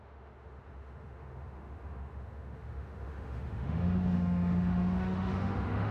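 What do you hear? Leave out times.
2000 Chevrolet Silverado 1500 accelerating hard away from the listener through its aftermarket exhaust.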